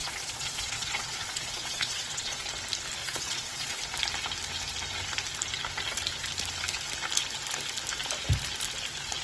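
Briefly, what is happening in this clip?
Chicken wings deep-frying in a pot of hot oil: a steady crackling sizzle, with a few sharp clinks from the utensil turning them.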